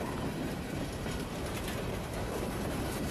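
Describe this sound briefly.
Freight cars of a Norfolk Southern manifest train rolling past close by: a steady rumble of steel wheels on rail, broken by many sharp clicks and clacks.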